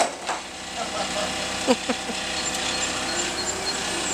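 Propane forklift engine running steadily, with a sharp knock just after the start and a couple of short falling pitched sounds about two seconds in.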